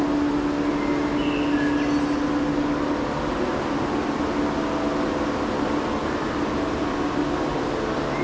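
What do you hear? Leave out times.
Steady background noise of a large indoor airport terminal hall: a constant hum with held droning tones that swell and drop back, and a few faint short chirps.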